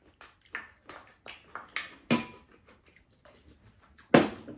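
Spoons and chopsticks clicking and scraping against ceramic bowls during a meal: a scattered run of short light clinks, with a louder knock about four seconds in.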